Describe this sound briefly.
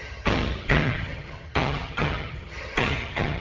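Feet striking the floor over and over during an exercise.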